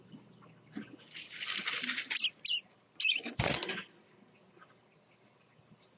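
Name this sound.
parakeet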